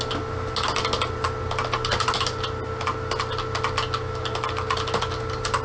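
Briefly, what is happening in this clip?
Computer keyboard typing in bursts of rapid key clicks with short pauses between, over a faint steady electrical hum.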